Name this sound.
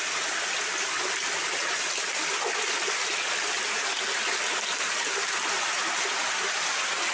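stream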